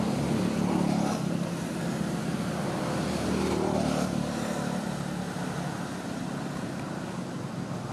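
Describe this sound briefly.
A motor vehicle engine running steadily nearby.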